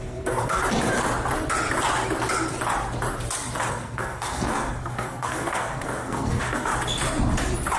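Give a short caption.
Table tennis ball clicking back and forth between rubber paddles and the table in a fast, continuous rally.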